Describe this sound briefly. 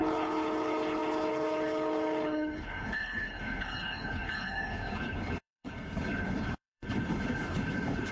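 Canadian Pacific diesel locomotive air horns sounding long held chords.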